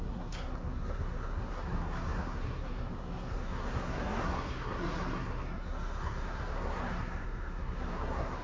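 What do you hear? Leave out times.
Scania R620's 16-litre V8 with an open, unsilenced exhaust pipe, running steadily with rising and falling surges of exhaust noise.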